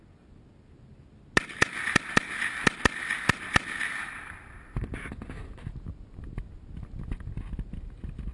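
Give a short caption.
JRC 9mm carbine gunshots.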